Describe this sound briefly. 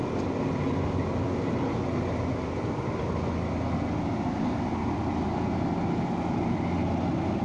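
1974 Marmon truck's diesel engine pulling a load, a steady low drone that grows slowly louder.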